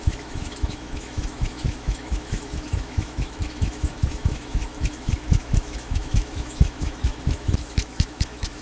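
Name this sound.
microphone tapping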